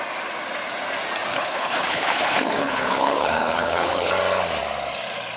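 Fourth-gen Ram's 6.7 Cummins turbo diesel pulling away and accelerating hard, its pitch rising for about two seconds before easing off. The turbo has an aftermarket compressor-cover mod meant to make it whistle and scream. The sound cuts out abruptly near the end.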